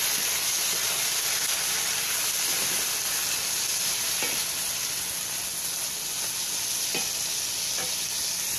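Corn kernels sizzling in browned butter in a skillet while being stirred with a wooden spatula, a steady hiss with a few light taps of the spatula against the pan.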